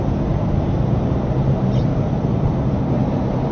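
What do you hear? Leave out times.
Airbus H125 helicopter flying overhead: a steady low drone from its three-bladed main rotor and turboshaft engine.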